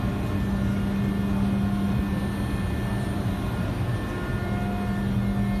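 Steady drone of shipboard machinery on deck: a constant low hum with a few fainter steady whining tones above it and a rumble underneath, holding level throughout.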